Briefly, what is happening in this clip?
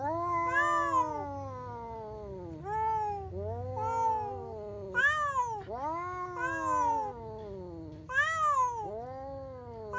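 Domestic cats yowling in a face-off.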